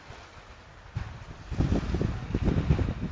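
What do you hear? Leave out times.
Wind gusting over the microphone in uneven bursts, over the wash of small waves breaking on a shingle beach.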